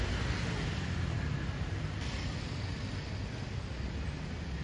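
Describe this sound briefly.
Busy city street traffic: a steady low rumble of passing buses, cars and motorbikes, slowly growing quieter.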